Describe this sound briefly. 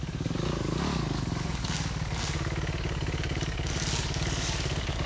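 Dirt bike engine running while the bike is ridden, the revs rising and falling a few times as the throttle is worked.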